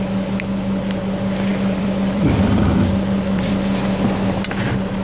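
Steady low mechanical hum at one constant pitch, with a faint low sound about two seconds in and two light clicks.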